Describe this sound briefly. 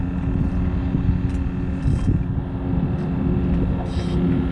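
Boat engine running steadily.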